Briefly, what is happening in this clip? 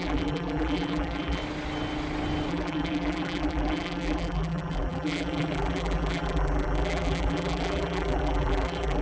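KIA Bongo3 1.2-ton tow truck's diesel engine running with a steady hum whose tone shifts a few times, while a high-pitched warning beeper repeats rapidly.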